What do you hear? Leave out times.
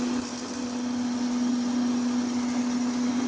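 Electric lawn mower motor running at a steady speed.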